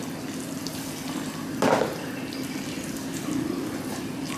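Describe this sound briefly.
A metal spoon stirring a thick, wet dressing mixture of shredded chicken in a roasting pan, with faint wet squelching and three sharp knocks of the spoon against the pan.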